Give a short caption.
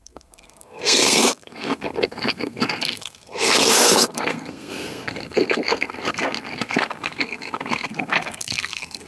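Close-miked chewing of mala xiang guo, spicy stir-fried noodles and vegetables.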